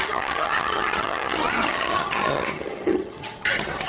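People's voices talking, with a few sharp knocks about three and a half seconds in.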